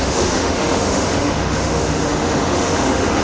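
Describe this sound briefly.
Front-loader tractor's diesel engine running steadily, a strong low drone, while the loader handles a wrapped silage bale.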